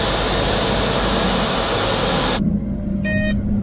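Claas Xerion tractor pulling a Horsch Focus seed drill, heard from outside as a loud, steady hiss-like rush. About two-thirds in, the sound changes abruptly to inside the tractor cab: a low steady engine hum with a short beep and a click.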